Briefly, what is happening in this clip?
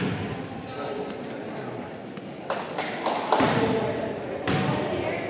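Basketball bouncing on a hardwood gym floor, mixed with scattered voices, all echoing in a large gym.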